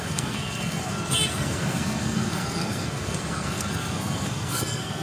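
Sour khatai liquid poured through a metal sieve, splashing and trickling steadily into a steel bowl of spiced water, over a low street-traffic hum.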